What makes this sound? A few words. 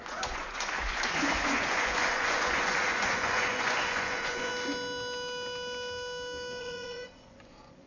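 pitch pipe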